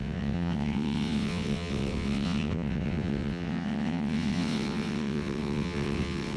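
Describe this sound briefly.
Engine of a 4x4 SUV revving hard in deep snow, held at high revs with its wheels spinning and throwing snow.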